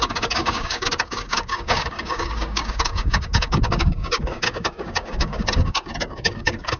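Tin snips cutting off the excess wire mesh along a sieve frame's edge: a quick, irregular run of sharp clicks as the wires snap, with the mesh scraping and rattling.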